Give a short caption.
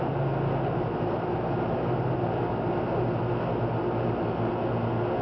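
Loud, steady machine hum with a low buzz.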